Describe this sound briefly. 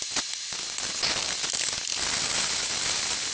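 Specialty malt grain poured from crinkly plastic bags into a plastic pitcher, with a few sharp bag rustles over a steady faint hiss.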